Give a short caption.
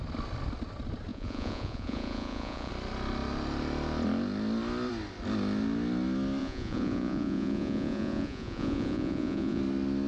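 Dirt bike engine accelerating through the gears.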